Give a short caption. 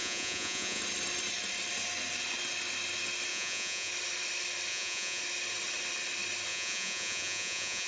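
Electric hand mixer running steadily at high speed, its beaters whisking thin, runny cake batter in a glass bowl.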